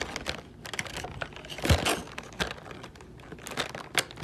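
Clear plastic blister packaging crinkling and crackling as it is handled, with irregular sharp clicks and taps, while an action figure is worked out of its plastic tray.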